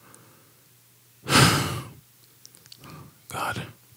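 A man breathing heavily into a handheld microphone: one breathy spoken word about one and a half seconds in, then two short exhales near the end, with near silence between them.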